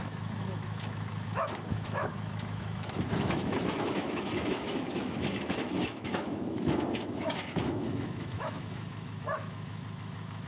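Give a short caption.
Tipper truck's engine running while its raised bed dumps a load of birch log rounds.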